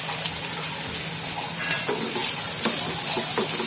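Chopped beetroot and onion sizzling in oil in a frying pan while a wooden spatula stirs them, scraping against the pan a few times.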